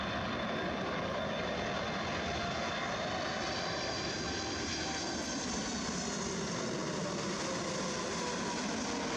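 Boeing 747 freighter's four jet engines roaring as it comes in to land low overhead, with whining tones that bend and then drop in pitch as it passes.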